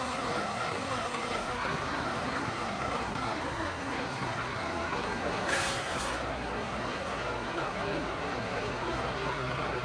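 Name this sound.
street traffic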